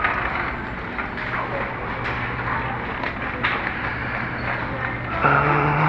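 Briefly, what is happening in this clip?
Supermarket ambience: a shopping cart rolling and rattling lightly over a tiled store floor, over a steady low hum.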